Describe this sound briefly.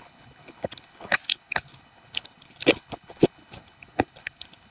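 A small dog gnawing a treat stick: faint, irregular chewing clicks and crunches.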